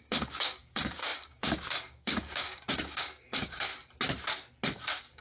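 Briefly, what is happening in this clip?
Pogo stick bouncing steadily on a paver patio.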